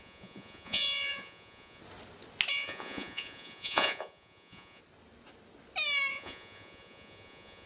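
A domestic cat meowing three times, each a short meow, a couple of seconds apart and then once more after a longer gap. In the middle there is a click and a brief burst of noise.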